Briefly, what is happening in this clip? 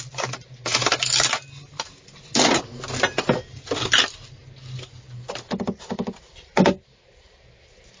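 Wooden pallet being broken apart with a long-handled steel pallet breaker: a rapid, irregular run of knocks, cracks and clatter as deck boards are levered up and drop loose.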